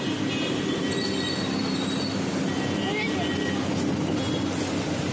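Lamborghini Huracán's V10 engine idling steadily.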